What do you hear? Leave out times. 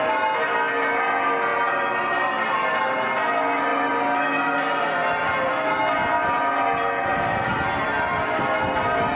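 The church bells of St Paul's Cathedral ringing a continuous peal, many bells struck one after another in a steady, unbroken stream of overlapping tones.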